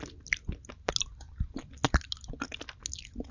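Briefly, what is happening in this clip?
Close-up mouth sounds of soft, fudgy planet chocolate being chewed and rolled in the mouth.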